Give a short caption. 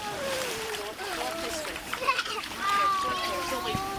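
Children sliding down an inflatable water slide into its shallow splash pool, water splashing, with children's voices calling out throughout.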